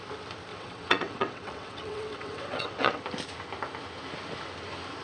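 Sliced onions frying in oil in a kadhai, a steady faint sizzle, with a few sharp knocks and scrapes of the stirring spoon against the pan in the first three seconds.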